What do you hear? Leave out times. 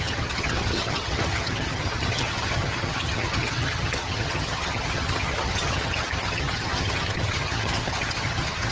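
Steady rain: an even, dense hiss with sharp ticks of single drops scattered through it.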